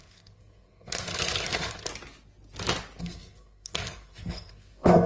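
Raw chicken pieces handled and dropped into a plastic zip-top bag: the bag crinkles and rustles in a few short bursts. A sudden loud knock with a brief ring comes near the end.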